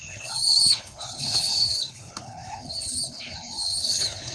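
Pigeon squab begging as an adult pigeon feeds it beak to beak: a run of short, thin, high squeaks, about one a second.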